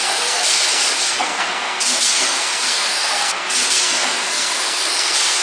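Yogurt cup filling and sealing line running loudly: a steady mechanical din with a high hiss that drops out briefly a few times.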